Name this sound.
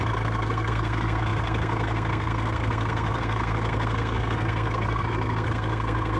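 truck engine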